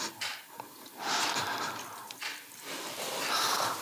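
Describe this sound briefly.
A person breathing hard and sniffing: a few long, noisy breaths.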